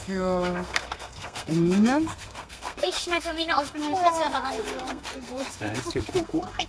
gotha, kjz big palais, im pavillon - donnerbuddys basteln
im außenpavillon am kinder- und jugendzentrum big palais beim basteln mit kleinen kindern. wir basteln donnerbuddys (zum film ted). kinderstimmen, betreuer, verkehr, passanten.
Gotha, Germany, 9 August, ~16:00